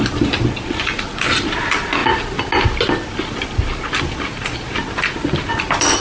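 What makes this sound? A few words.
cutlery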